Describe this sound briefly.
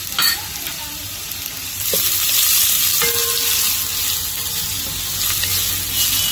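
Chopped onion and garlic sizzling in hot oil in a stainless steel pan while a spatula stirs them, scraping and tapping against the pan a few times.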